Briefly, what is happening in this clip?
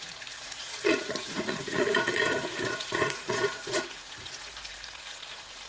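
A wok of chicken liver and gizzard adobo sizzling steadily on the stove.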